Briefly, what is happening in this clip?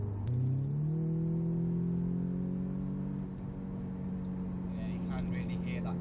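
Audi S3 8V's turbocharged four-cylinder engine and resonator-deleted exhaust heard from inside the cabin at motorway speed, with the gearbox in sport mode.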